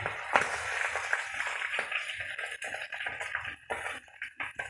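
Milkfish steak frying in hot oil in a wok: a steady sizzle that dies down over the second half, with light clicks of metal tongs against the pan as the half-cooked fish is lifted out.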